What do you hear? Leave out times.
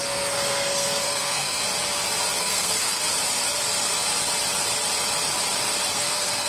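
Bissell SpotClean Pro carpet and upholstery extractor's suction motor running steadily with a rushing whine.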